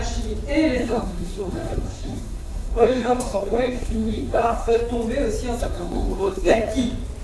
Centre, Ottignies-Louvain-la-Neuve, Belgique - A course of antic history
A course of antic history, in the Agora auditoire.
Ottignies-Louvain-la-Neuve, Belgium, 11 March 2016, ~17:00